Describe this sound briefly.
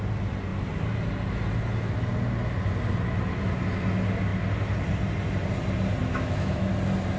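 A steady low mechanical hum, like an engine running at a constant speed.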